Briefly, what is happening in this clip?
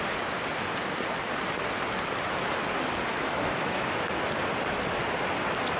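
Steady hiss of falling rain.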